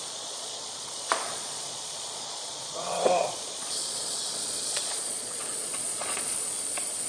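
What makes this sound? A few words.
insects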